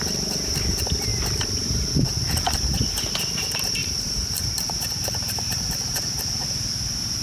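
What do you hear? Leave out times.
Steady high-pitched insect chirring.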